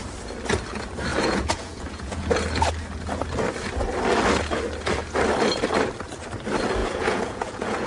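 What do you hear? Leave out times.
A suitcase dragged over rough asphalt, giving a continuous clattering rattle and scrape.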